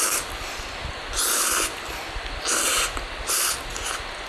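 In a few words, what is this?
slurping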